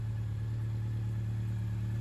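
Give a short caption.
Honda CB1100's inline-four motorcycle engine idling steadily, loud and close.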